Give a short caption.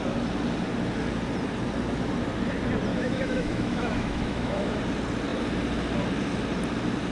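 Steady low mechanical hum with outdoor background noise, unchanging throughout.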